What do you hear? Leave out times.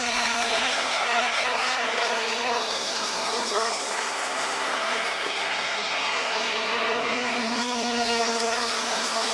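Formula TKM racing kart two-stroke engines running on track, their pitch rising and falling repeatedly as they accelerate and lift off.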